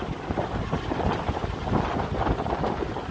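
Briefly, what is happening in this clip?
Wind buffeting the microphone, with the low rumble of a vehicle running underneath.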